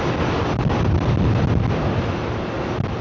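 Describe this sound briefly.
Jet engines of an Airbus A320neo airliner during its landing roll and slow-down, a steady rumble and hiss with wind noise on the microphone.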